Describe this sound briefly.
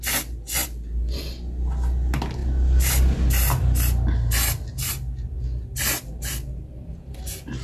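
Aerosol spray-paint can sprayed in many short hissing bursts.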